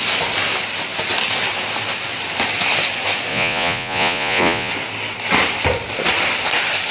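Plastic wrapping and bubble wrap rustling and crinkling as a cardboard box is handled, with a few sharp clicks or knocks from the box about halfway through.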